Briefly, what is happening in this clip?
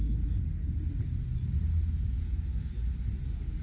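Wind buffeting the camera microphone: an uneven low rumble that flutters without a steady pitch, with faint crowd voices behind it.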